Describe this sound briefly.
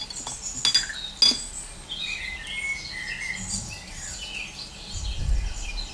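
Birds singing softly, a steady stream of short chirps.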